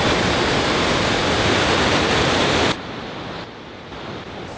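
Water rushing steadily over a low river weir, cutting off abruptly about three seconds in to a much quieter outdoor hush.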